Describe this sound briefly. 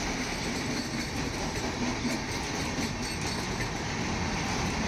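Coaches of an Indian Railways express train running past close by at about 120 km/h: steel wheels on the rails make a loud, steady rush and clatter.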